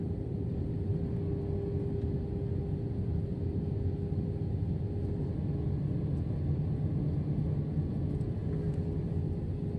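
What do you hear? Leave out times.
Jet airliner cabin noise on approach to landing.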